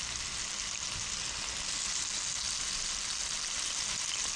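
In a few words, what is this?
frying food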